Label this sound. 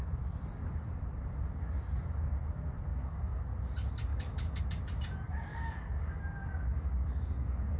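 ambience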